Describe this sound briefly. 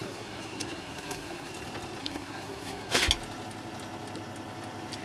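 Wheel pizza cutter rolling through a baked pizza's crust, making repeated crunching, clicking and scraping sounds against the plate.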